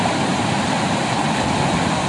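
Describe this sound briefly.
River rapids rushing steadily over boulders, a continuous even roar of white water.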